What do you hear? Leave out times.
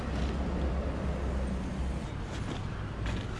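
Street background noise.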